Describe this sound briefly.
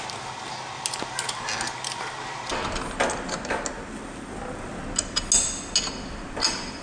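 Steel spanner clinking and clicking against the clamp bolts of a Bridgeport-type milling head as the bolts are worked, in irregular clusters of sharp metallic ticks with a short ring.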